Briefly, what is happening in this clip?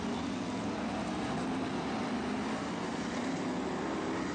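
Several BriSCA F1 stock cars' V8 engines running hard around the oval, the pitch rising and falling as the cars accelerate down the straights and lift off for the turns.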